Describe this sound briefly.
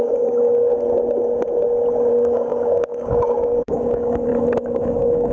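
Underwater sound in a swimming pool, muffled through the camera's waterproof housing.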